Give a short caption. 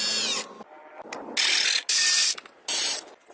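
A brushless electric motor drives a small gear pump.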